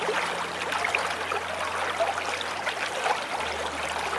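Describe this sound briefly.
Small waterfall with water splashing and trickling steadily.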